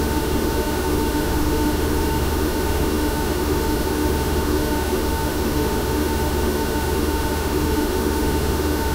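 Steady low hum and hiss with several faint constant tones over it, unchanging throughout: background recording noise, with no distinct event.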